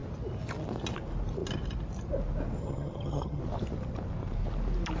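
Eating sounds close to a clip-on microphone: chewing, with scattered light clicks of cutlery and cups on plates over a low rumble.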